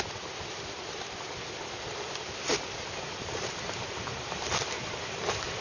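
Wood fire crackling under a steel drum water heater, with a few sharp pops, the loudest near the end, over a steady faint hiss.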